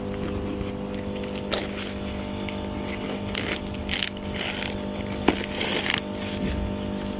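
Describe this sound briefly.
Hands handling zipped fabric and plastic pouches in a bag.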